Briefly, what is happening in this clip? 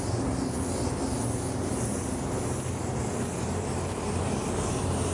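Gravity-feed paint spray gun hissing steadily as compressed air atomises a light, guide-coat pass of white sparkle flake paint.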